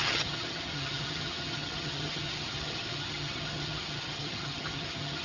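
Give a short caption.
Shrimp and shellfish sizzling and steaming on a large hot griddle, a steady hiss that slowly fades.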